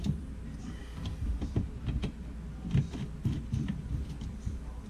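A metal measuring spoon clinks against a glass mixing bowl at the start and again near the end, amid the knocks and clicks of a plastic lemon-juice bottle being handled. A steady low rumble runs underneath.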